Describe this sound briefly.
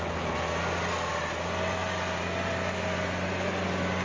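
Turbocharged Kubota V2403 four-cylinder diesel of a Kubota DC70 combine harvester, converted to pull a rotary tiller, running steadily under load while tilling a flooded rice field.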